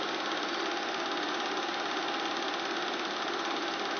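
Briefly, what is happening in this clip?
Steady mechanical whirring and light clatter of a film projector running, unchanged in pitch or level throughout, as heard when silent cine film is transferred by filming or recording the projection.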